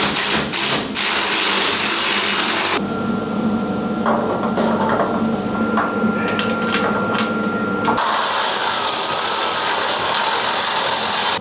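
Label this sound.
cordless ratchet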